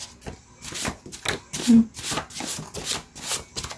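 Tarot cards being shuffled by hand: a quick, uneven run of soft card slaps and rustles.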